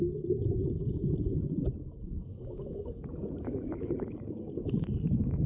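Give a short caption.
Muffled underwater rumble and gurgling of water moving around a GoPro 7 as the snorkeler swims, deep and dull.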